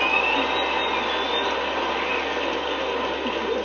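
Video projector running: a steady, even fan noise with a faint low hum that starts suddenly.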